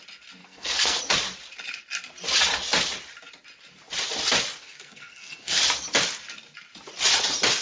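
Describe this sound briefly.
An 8-harness floor loom being woven on.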